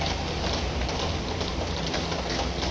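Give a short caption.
Soft, irregular little taps and clicks from face paint being dabbed on with a makeup sponge, over a low steady room hum.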